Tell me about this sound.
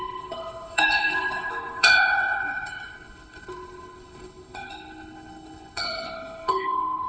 Sound effects > Objects / House appliances
Large brass windchimes
Large brass windchime with wooden striker. Recorded indoors in as neutral environment as I could get, moved randomly to simulate wind driven motion. Recorded with Tascam DR-40X